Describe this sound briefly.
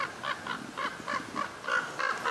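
Ravens calling overhead in flight.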